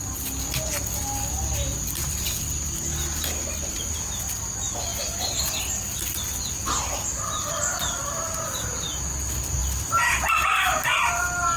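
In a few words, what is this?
rooster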